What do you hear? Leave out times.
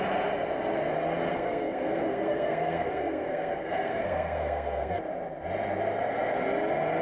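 Engine of a 4x4 SUV revving up and down under load as it grinds through deep mud, with the steady churn of tyres and mud.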